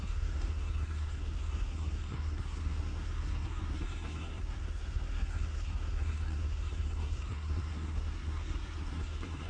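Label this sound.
vehicle engine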